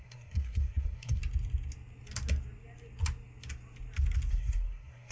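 Typing on a computer keyboard: irregular key presses, some in quick runs of clicks, with dull thumps from the keys bottoming out.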